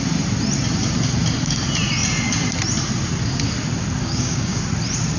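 Outdoor ambience: a steady low rumble under short, high, rising chirps that repeat in runs a little faster than once a second, with one longer call about two seconds in that falls in pitch, and a few faint clicks.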